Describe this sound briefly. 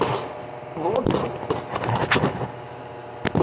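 A person voicing a toy monster.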